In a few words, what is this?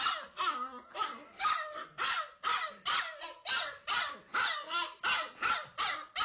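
dog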